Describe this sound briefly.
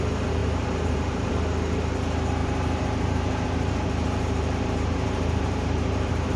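Alexander Dennis Enviro200 single-deck bus heard from inside the saloon, its diesel engine idling with the cooling fan running, a steady hum with a few held tones.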